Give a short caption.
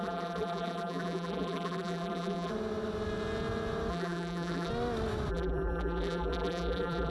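Blade 200QX quadcopter's electric motors and propellers whining steadily in flight, heard from the camera on the airframe with wind rush underneath.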